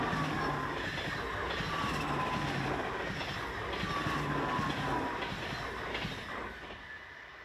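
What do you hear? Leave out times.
Dutch level-crossing bell ringing rapidly and steadily while a train approaches and passes.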